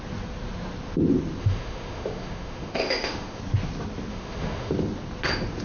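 Altar vessels being handled on a cloth-covered table: small glass cruets and a metal chalice clink lightly, several quick clinks around the middle and one more near the end, with a dull knock about half a second in as something is set down.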